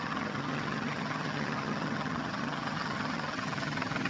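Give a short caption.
CH-53E Super Stallion heavy-lift helicopter's rotor and three turbine engines running loud and steady as it comes in low to land.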